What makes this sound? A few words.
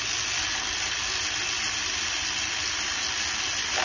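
ratchet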